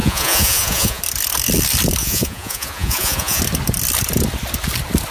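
Conventional fishing reel ratcheting under load while a large yellowfin tuna is being fought on the line, over irregular low thumps.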